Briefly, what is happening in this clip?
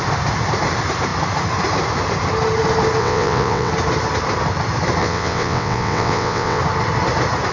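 Twin ALCO diesel locomotives approach and pass at speed, their engines growing louder.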